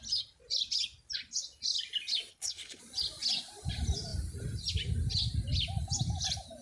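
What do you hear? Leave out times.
Birds chirping: a dense run of quick, high chirps from small birds.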